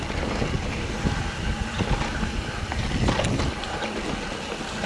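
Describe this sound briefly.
Mountain bike running down a dirt trail, heard from a camera on the bike or rider: steady wind rush on the microphone, tyres on dirt and the bike rattling over bumps, with a few short high squeals.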